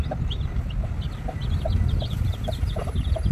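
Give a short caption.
Chicks peeping in quick, short, high chirps throughout, with a hen clucking in short low notes, over a steady low rumble.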